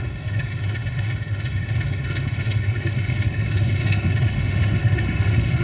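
Romanian 060-DA (LDE2100) diesel-electric locomotive's Sulzer twelve-cylinder engine running as the locomotive approaches slowly while shunting. It is a steady low drone that grows gradually louder.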